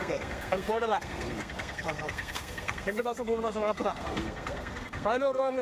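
Voices talking over a steady, low engine rumble from a vehicle running at idle.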